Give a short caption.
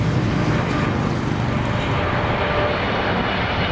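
Jet engines of a Boeing 777-300ER (GE90 turbofans) on final approach.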